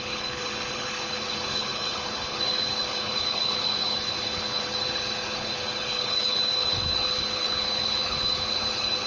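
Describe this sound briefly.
Electric air pump powered from the car, running steadily with a high whine while inflating a large inflatable camel pool float.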